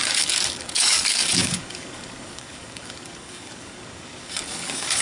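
Wax paper crinkling and rustling as it is peeled off wet paint and handled. It comes in two spells: one in the first couple of seconds and another near the end, with a quiet gap between.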